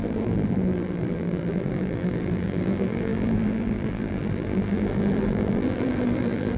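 Go-kart driving laps on an indoor track, heard from on board: a steady motor hum that rises and falls with speed, over tyre and chassis noise. A brief rising squeal right at the start.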